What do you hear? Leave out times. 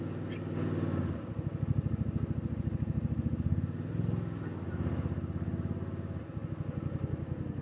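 Side-by-side UTV engine running as it drives along a dirt trail, with a steady pulsing note.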